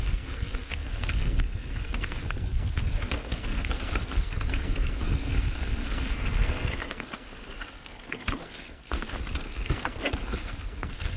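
Intense Carbine 29er mountain bike ridden over rocky dirt singletrack: tyres crunching over rock and gravel and the bike rattling on bumps, with heavy wind rumble on the camera's microphone. The noise eases for a couple of seconds about six and a half seconds in, then picks up again.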